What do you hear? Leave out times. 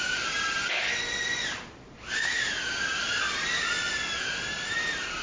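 Furibee F36 micro quadcopter's tiny motors and propellers whining in flight, the high pitch wavering up and down as the throttle changes.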